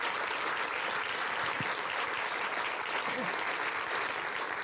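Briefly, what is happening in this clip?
Large audience applauding, a steady dense clapping.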